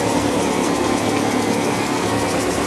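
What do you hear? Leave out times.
Tractor engine running steadily at idle, with an even low hum and no change in speed.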